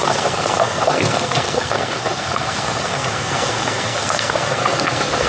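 Battered fish fillets deep-frying in hot oil in a cast-iron pot: a steady sizzle with a dense patter of small crackles from the bubbling grease.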